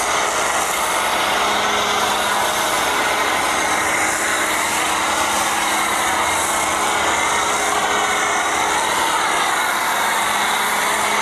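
Pressure washer running steadily, driving a PF22 foam cannon that sprays shampoo foam onto the car: an even hiss of spray over a steady low motor hum.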